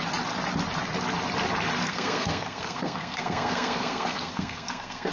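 Watery chicken curry simmering in an aluminium pot, a steady bubbling with many small pops, as a ladle stirs through it. The chicken is cooking in the water it has released into the yogurt gravy.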